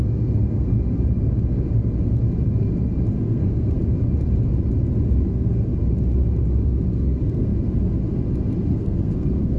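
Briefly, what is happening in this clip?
Cabin noise of an Embraer 190 on its takeoff roll and climb-out: its two GE CF34-10E turbofans at takeoff thrust, a loud steady low rumble with faint steady whine tones above it, heard from inside the cabin.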